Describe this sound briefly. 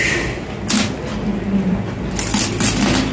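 Crisp hollow pani puri shells being poked and cracked open with fingers and crunched while eating, a string of short, sharp, irregular cracks and clicks.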